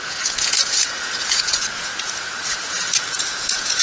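Dry tinder being broken up and handled by hand: scattered, irregular light crackles and snaps.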